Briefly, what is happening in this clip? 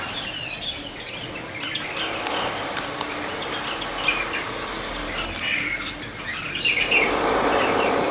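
Red-vented bulbuls chirping in many quick, short notes throughout.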